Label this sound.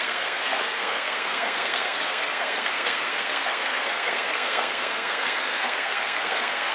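rain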